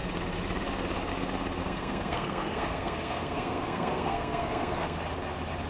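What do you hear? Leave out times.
Coastguard search-and-rescue helicopter hovering low overhead, its rotors and turbines running in a steady, loud drone with no break.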